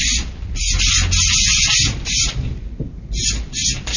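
Aerosol spray can hissing in short bursts. There is a longer spray about a second in, a brief pause, then several quick puffs near the end.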